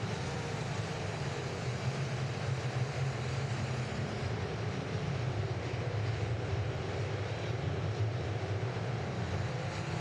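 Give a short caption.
A field of dirt late model race cars at full race speed, their V8 engines running hard together in a steady, dense drone whose pitch wavers as cars pass and go through the turns.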